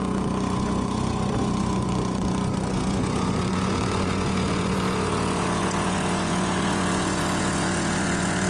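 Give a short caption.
Honda 2 hp single-cylinder four-stroke outboard motor running steadily at cruising speed, pushing a canoe along.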